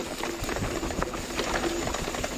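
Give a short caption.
Mountain bike rolling over rough dirt singletrack: the rear freehub buzzes steadily while coasting.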